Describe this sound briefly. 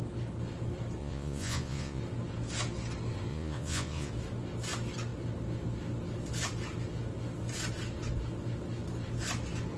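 Kitchen knife slicing a raw tuna loin on a bamboo cutting board.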